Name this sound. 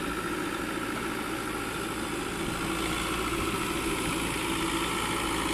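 backhoe loader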